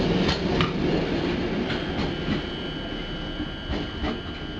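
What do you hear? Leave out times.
English Electric DM/D class electric multiple unit passing along the platform.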